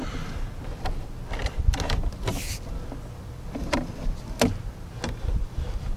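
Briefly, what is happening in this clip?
Sewer inspection camera's push rod being fed down a kitchen sink waste line: irregular clicks and knocks over a low rumble as the rod and camera head are pushed along the pipe.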